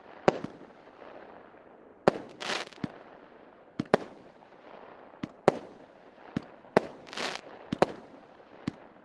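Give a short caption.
A 19-shot, 0.8-inch consumer firework cake firing through its shots.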